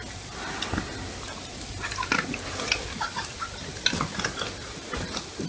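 Whippet puppy chewing a small treat: faint, irregular crunching clicks, busiest in the middle.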